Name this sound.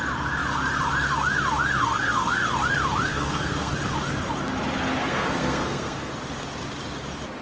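siren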